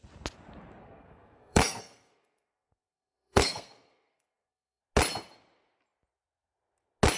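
Sarsilmaz B6 9mm pistol firing four single aimed shots, each a sharp crack with a short ringing tail, spaced about a second and a half to two seconds apart.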